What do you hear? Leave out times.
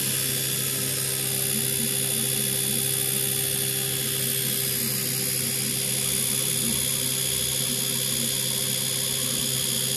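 Oral-B Vitality oscillating-rotating electric toothbrush running continuously, a steady buzzing hum held close by.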